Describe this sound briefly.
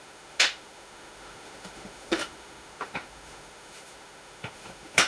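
Cordless drill with a twist bit boring through a steel strap hinge: a short burst.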